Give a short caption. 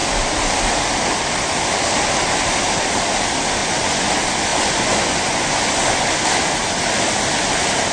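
Waterfall: falling water rushing and splashing in a steady, dense wash of noise.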